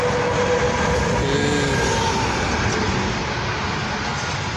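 Steady vehicle rumble and road noise heard from inside a car, with a faint steady whine over the first second or so.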